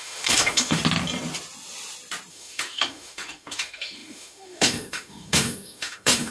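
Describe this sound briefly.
Hand hammer striking an iron implement on a steel anvil block, about a dozen irregular blows. The hardest blows ring high and metallic.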